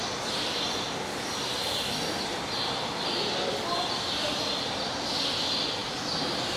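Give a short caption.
Outdoor zoo ambience.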